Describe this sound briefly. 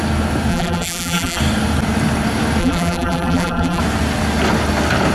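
Diesel engines of heavy earthmoving machines running.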